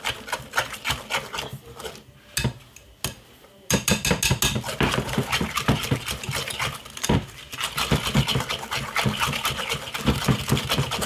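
Wire balloon whisk beating cake batter in a glass bowl: rapid, rhythmic clicking and tapping of the wires against the glass. It slackens briefly about one and a half seconds in, then picks up louder from about three and a half seconds in.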